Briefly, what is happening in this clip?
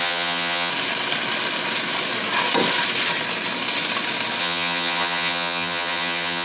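Ginger chicken stir fry sizzling in a nonstick frying pan as it is stirred with a spatula, the sizzle slowly dying down.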